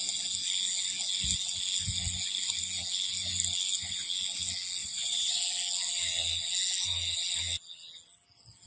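Electric toothbrush with a round oscillating head running steadily while it scrubs a small plastic toy-car part clean, with dull knocks from the part being handled. The buzz drops in level about eight seconds in and cuts off a second or so later.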